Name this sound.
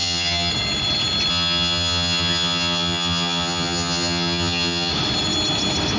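freight train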